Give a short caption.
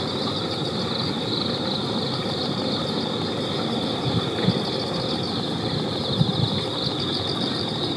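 Crickets chirring in a steady high, rapidly pulsing trill that never stops, over a steady low rumble of background noise.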